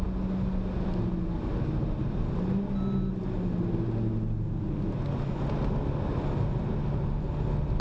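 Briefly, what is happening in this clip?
Renault Mégane RS250's turbocharged four-cylinder engine, heard from inside the cabin, pulling hard on track. Its pitch climbs under acceleration and drops at each gear change, several times over, under a steady haze of tyre and wind noise.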